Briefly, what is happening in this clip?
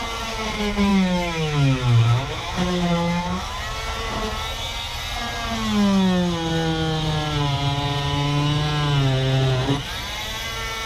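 Corded oscillating multi-tool with a scraper blade, scraping old carpet off a fibreglass boat deck. Its motor runs continuously.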